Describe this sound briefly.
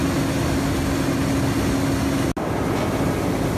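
Steel plant machinery running steadily: a constant hum over a broad industrial rush.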